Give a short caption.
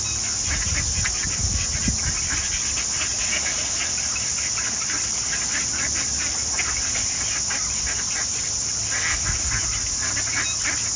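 A flock of Canada geese and ducks calling, with scattered honks and quacks throughout, over a steady high hiss.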